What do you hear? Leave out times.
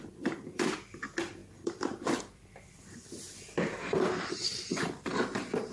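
Handling noise from the plastic dust bin and filter of a Severin RB 7025 robot vacuum being taken apart: a string of light plastic clicks and knocks.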